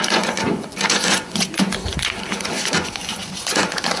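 Notebook paper and book pages rustling and crinkling, a string of short, irregular scratchy sounds.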